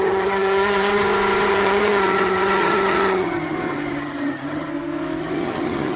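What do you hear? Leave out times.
Eachine Falcon 250 quadcopter's motors and propellers whining, heard from the onboard camera.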